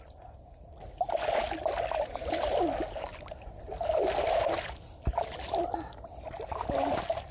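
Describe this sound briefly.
A hooked fish thrashing and splashing in shallow river water as it is hauled in on a line, in several bursts of splashing with short lulls between.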